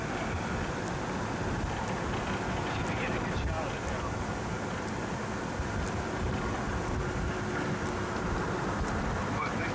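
Steady road and wind noise inside a car's cabin at highway speed, mostly a low tyre rumble.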